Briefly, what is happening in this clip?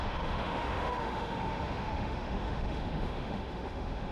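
Freight train passing close by: a steady, loud noise of wheels running on rail.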